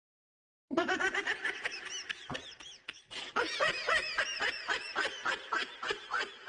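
Laughing in rapid strings of short high-pitched bursts, starting about half a second in after a brief silence.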